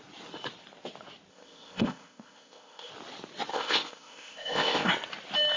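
A windshield wiper arm snaps down onto the glass of a 2009 Volkswagen Jetta with one sharp knock about two seconds in, followed by shuffling and rustling as the car is entered. Near the end the Jetta's dashboard chime starts beeping.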